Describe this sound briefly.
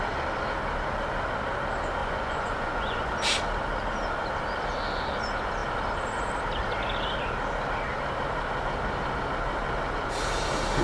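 Class 156 Sprinter diesel multiple unit idling at a station platform with a steady low hum, faint birds chirping over it and two sharp clicks.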